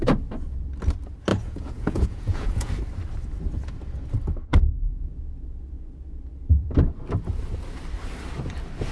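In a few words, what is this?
car door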